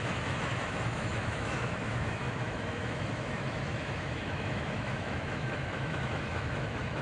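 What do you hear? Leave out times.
Double-stack intermodal container train passing at speed: the steady rumble of loaded well cars, their wheels running and clicking on the rails.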